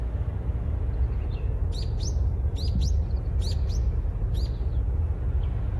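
A small bird calling: a run of about six sharp, rising chirps between about one and a half and four and a half seconds in, with fainter calls near the end. Under it is a steady low rumble.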